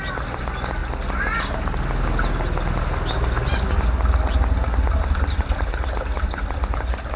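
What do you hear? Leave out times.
Water from a bamboo fountain trickling and splashing steadily into a clay bowl and stone basin, with small birds chirping now and then.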